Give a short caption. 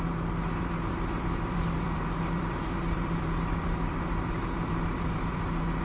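Case IH MX120 tractor's diesel engine idling steadily.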